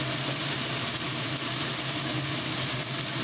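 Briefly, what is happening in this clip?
Masala frying in hot mustard oil in a kadai, a steady sizzle, over a low, constant hum.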